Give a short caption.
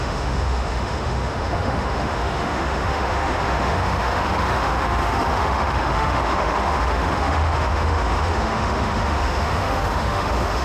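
Crickets chirping in an even, rapid pulse over a steady low background rumble.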